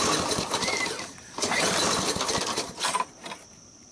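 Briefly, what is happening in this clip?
125 cc Briggs & Stratton push-mower engine pull-started on a shot of starting fluid.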